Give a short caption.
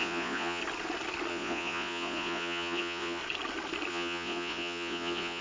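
Thin trickle of a small forest spring falling over rocks into a shallow pool.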